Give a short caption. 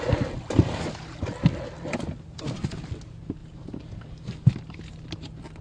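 A 2003 Mercury 3.3 hp two-stroke outboard being pull-started with its recoil cord, cranking over in three bursts of pulls.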